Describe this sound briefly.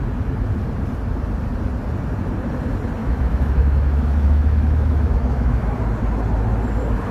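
Steady city road traffic passing on a wet street.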